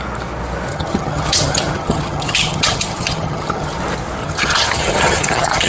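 Crisp lettuce and perilla leaves crinkling and chopsticks clicking lightly as raw fish is wrapped into ssam, with sharper crackles and crisp bites into the leaf wraps near the end.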